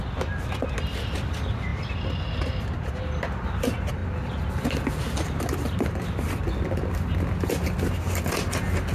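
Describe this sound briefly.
Cardboard box being opened by hand: scattered short clicks and scrapes as the flaps and tabs are worked open, over a low steady hum.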